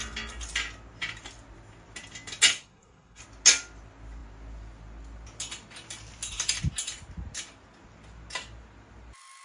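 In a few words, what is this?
hand tools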